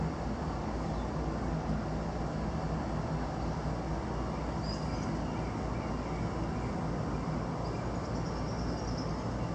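Steady outdoor background noise, a low rumble with a hiss over it, with a few faint high bird chirps about halfway through and again near the end.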